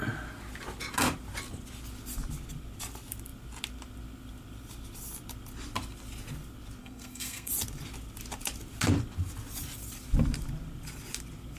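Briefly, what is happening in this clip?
Trading cards being slipped into plastic sleeves and top loaders by hand. Scattered light clicks and plastic rustling.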